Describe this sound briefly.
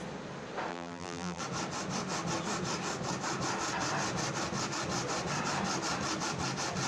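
Hand saw cutting through a block of wood in quick, even back-and-forth strokes, stopping briefly a few times before carrying on.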